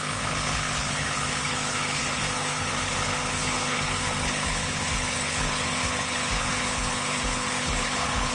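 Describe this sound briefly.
Lavazza A Modo Mio espresso machine's pump running steadily. It pushes water through the capsule-piercing piston's drive circuit, whose hose has been unhooked and drains into a glass for a leak test.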